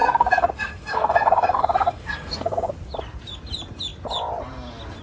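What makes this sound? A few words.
hen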